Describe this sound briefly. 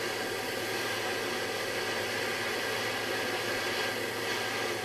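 Handheld gas torch burning with a steady hiss, its blue flame heating a brass joint for silver soldering.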